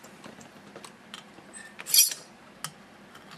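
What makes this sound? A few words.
file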